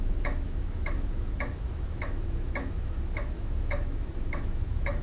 Meadow Way, Didcot, UK - front room ambience ...
front room ambience ... recorded with olympus ls 14 integral mics ... a pendulum wall clock ticks on ... the heartbeat and background to family life over many years ... dad passed away with a covid related illness in dec 2020 ... he was 96 ... registered blind and had vascular dementia ... no sadness ... he loved and was loved in return ... heres to babs and jack ... bless you folks ... my last visit to the house ...